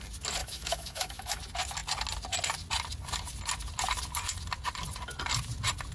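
Irregular metallic clicks and ticks, a few a second, from a screw-type brake caliper piston compression tool being unscrewed and worked off the caliper, over a low steady hum.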